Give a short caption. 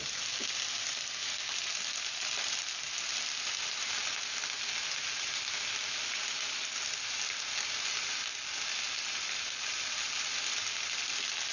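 Cabbage and enoki mushrooms sizzling steadily in a frying pan as they stir-fry, with a constant crackling hiss.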